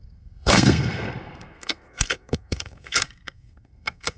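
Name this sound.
rifle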